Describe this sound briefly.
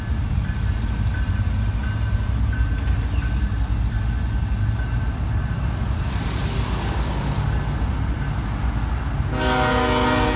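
Freight train rumbling steadily at a grade crossing.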